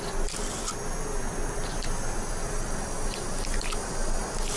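Desert tortoise biting and chewing a prickly pear cactus pad: about seven crisp, irregular crunches over a steady low hum.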